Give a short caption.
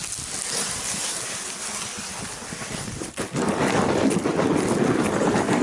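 A large cardboard box wrapped in plastic stretch film being handled and moved: the plastic crinkling and the cardboard scraping.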